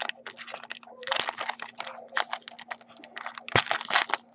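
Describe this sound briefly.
Trading-card pack wrapper being torn open and crumpled by hand: irregular crinkling and tearing bursts, with a faint steady hum underneath.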